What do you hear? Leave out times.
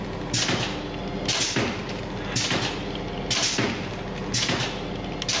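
GKS Minipack 150 sachet packaging machine with its Minifill dosing pump running, packing dressing.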